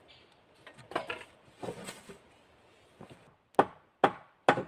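Wooden poles knocking and clattering, then three sharp strikes on wood about half a second apart, the last of them cut off abruptly.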